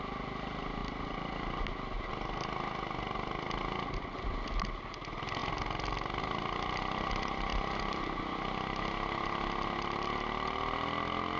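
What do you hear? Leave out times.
Go-kart engine at race pace, heard from on board the kart. Its pitch climbs as it accelerates and drops back several times, and there are a few sharp knocks.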